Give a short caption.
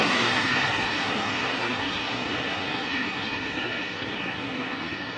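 Freight train of hopper wagons rolling away, its steel wheels rumbling and clattering on the rails. The sound fades steadily as the train recedes.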